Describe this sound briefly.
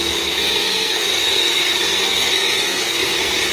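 Electric concrete cutter's diamond blade running through a wet concrete slab, a steady machine whine.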